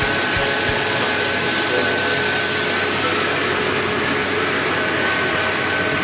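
Mini rice mill machinery running at full operation: a loud, even mechanical din with a steady hum and a thin high whine over it, as paddy pours through the machines' chutes and hoppers.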